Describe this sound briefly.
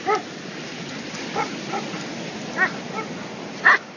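A dog yipping and barking again and again in short calls, over the steady hiss of the surf.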